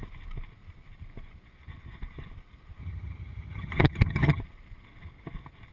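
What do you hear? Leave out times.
Mountain bike ridden fast down a dirt trail: wind buffeting the action camera's microphone over tyre roar and the rattle of the full-suspension Specialized FSR.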